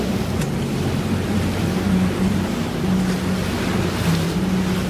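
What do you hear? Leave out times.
Wind buffeting the microphone over open water, with the low steady hum of boat engines running.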